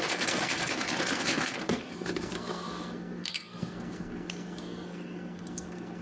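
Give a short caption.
Almond milk poured into an empty stainless steel saucepan.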